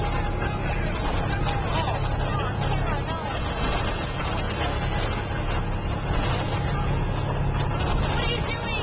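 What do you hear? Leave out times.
A motor coach heard from inside its cabin while driving, with a steady low rumble of engine and road. Indistinct passenger voices run over it.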